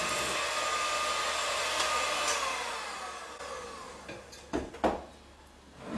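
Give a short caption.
Electric hand mixer running steadily, its beaters whisking cake batter in a glass bowl.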